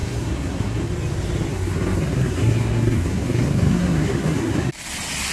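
Low, steady rumble of road traffic for about five seconds, then an abrupt cut to a steady hiss of a wet street.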